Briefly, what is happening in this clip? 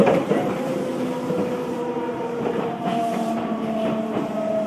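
Odakyu 1000-series electric train heard from inside the car: a steady electric motor whine over wheel-on-rail rumble.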